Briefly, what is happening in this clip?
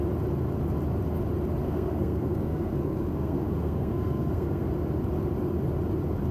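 Steady cabin noise of a Boeing 737-800 in flight, heard inside the cabin from a window seat: the CFM56 engines' hum and the rush of air over the fuselage.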